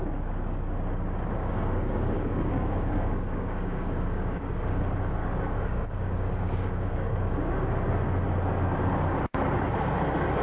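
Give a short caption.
The motor yacht's marine diesel engines running at idle, a steady low rumble.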